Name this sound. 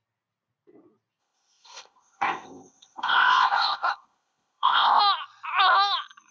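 laughter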